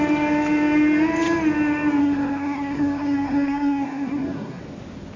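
A long, steady droning note with many overtones. It steps down in pitch twice and fades out about four and a half seconds in.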